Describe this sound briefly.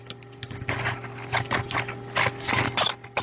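Irregular light metallic clicks and taps as a Defa block heater element is fitted and threaded into the side of a Kubota V1505 diesel engine block.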